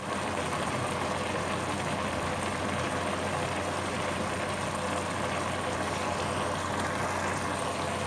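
A pot of rice cooking in sugar syrup over a medium gas flame, simmering with a steady bubbling hiss.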